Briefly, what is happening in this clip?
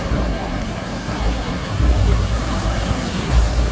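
Wind buffeting the microphone in uneven low rumbles over a steady wash of water from the Merlion fountain's jet falling into the bay, with people chattering in the background.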